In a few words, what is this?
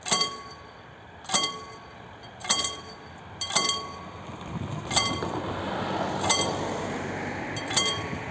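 level-crossing bell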